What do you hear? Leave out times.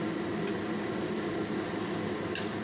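A wooden spoon stirs and turns chopped cabbage, onion, tomato and oxtail in a non-stick pot. The spoon knocks sharply against the pot now and then, at irregular times, over a steady hum.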